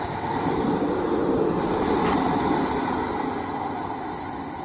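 Single-car diesel passenger train passing directly beneath, its engine and wheels on the rails swelling to a peak about two seconds in, then fading as it runs away.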